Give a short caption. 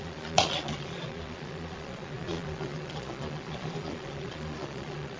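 Stiff deco mesh ribbon being handled and folded on a tabletop.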